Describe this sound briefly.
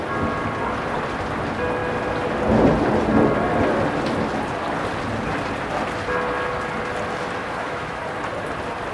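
Heavy thunderstorm rain pouring steadily.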